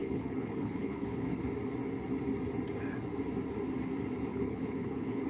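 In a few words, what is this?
metal clink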